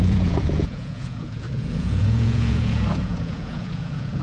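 Pickup truck engines running at crawling speed. A loud engine rumble drops off abruptly about a second in, and a quieter truck engine then revs up briefly and settles back.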